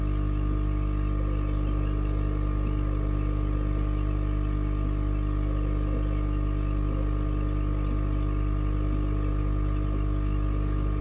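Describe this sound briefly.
Aquarium filter motor humming steadily: a constant low hum with a few steady higher tones.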